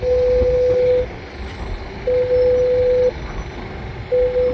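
Intercom call ringing out while waiting for an answer: a steady mid-pitched beep about a second long, repeating every two seconds, three times.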